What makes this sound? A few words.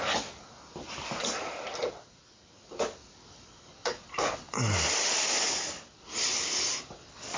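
breathing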